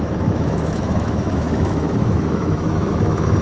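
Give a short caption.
An engine running steadily: a continuous drone that neither stops nor changes much in loudness.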